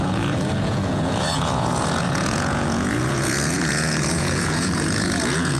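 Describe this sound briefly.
Several motocross bikes' engines revving hard as the bikes race past, the pitch rising and falling with the throttle.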